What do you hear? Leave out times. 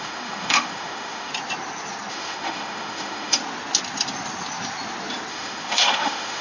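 Scattered light clicks and knocks of metal parts being handled and fitted together.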